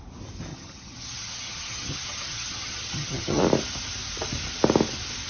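A steady hiss sets in about a second in and holds. Two short handling sounds stand out over it, about three and a half and five seconds in, as a hand works the top controls of a JBL PartyBox Encore speaker.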